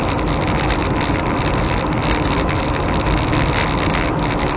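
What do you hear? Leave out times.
Car driving at a steady speed, heard from inside the cabin: a constant rumble of engine and road noise, with an unchanging hum.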